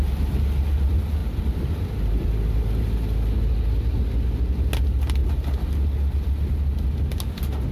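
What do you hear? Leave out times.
Steady low rumble of a car's engine and tyres heard from inside the cabin while driving in the rain, with scattered sharp taps of raindrops hitting the windshield and roof.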